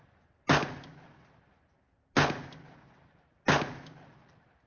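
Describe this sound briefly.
LMT MRP external-piston 16-inch rifle fired semi-automatic.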